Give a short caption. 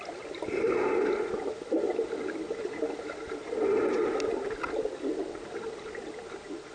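A snorkeler breathing through a snorkel, picked up underwater.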